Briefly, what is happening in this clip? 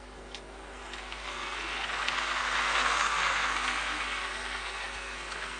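HO-gauge Union Pacific SD40-2 model diesel locomotive running along the track, its electric motor and wheels whirring louder as it passes close by.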